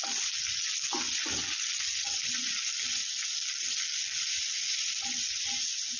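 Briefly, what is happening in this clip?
Freshly added chopped red onion sizzling in hot oil with cumin seeds and green chillies in a stainless steel frying pan: a steady frying hiss.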